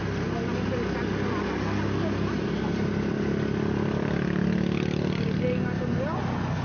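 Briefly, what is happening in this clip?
Motorcycle engine running steadily while riding along a road, with wind rushing over the phone's microphone.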